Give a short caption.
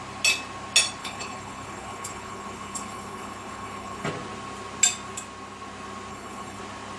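A metal serving utensil clinking against a ribbed glass dish and a plate as pieces of braised chicken are lifted out: several sharp clinks.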